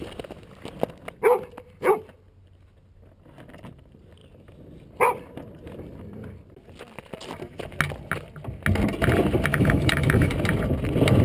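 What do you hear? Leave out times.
A dog barks a few times, short and sharp.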